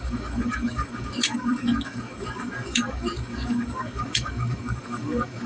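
Close-up eating sounds of someone chewing and sucking santol pulp, with a soft wet murmur and four sharp lip smacks spread through.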